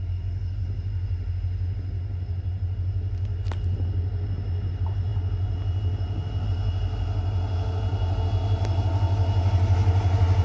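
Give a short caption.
WDG4D diesel-electric locomotive (an EMD 16-cylinder two-stroke) approaching with a low, steady engine rumble that grows louder as it draws near.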